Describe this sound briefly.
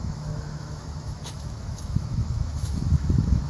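Wind buffeting the microphone as an uneven low rumble.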